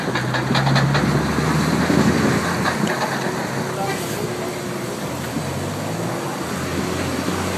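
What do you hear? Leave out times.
Street traffic noise as a Formula E electric race car drives slowly along the road, a motorcycle running alongside, with steady low engine and motor tones.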